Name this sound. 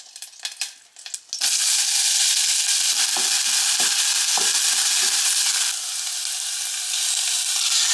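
frying food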